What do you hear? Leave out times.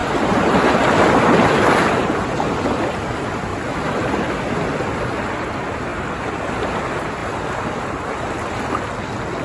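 Ocean surf: small waves breaking and washing in on a beach, a steady rush that swells with each wave.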